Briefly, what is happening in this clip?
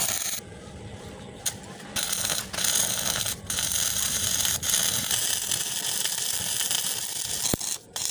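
Stick (manual arc) welding: the electrode's arc crackling on a steel axle housing as a bracket is welded on fully.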